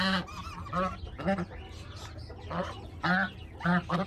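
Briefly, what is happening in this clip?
Domestic geese honking over and over as they eat from a bowl of bread pieces.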